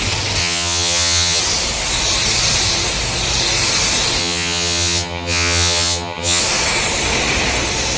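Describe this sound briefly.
Compressed-air gravity-feed spray gun hissing steadily as it sprays paint.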